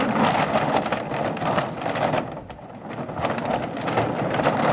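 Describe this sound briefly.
Empty plastic bottles clattering and crackling as a spaniel plunges into a pit full of them and searches through them.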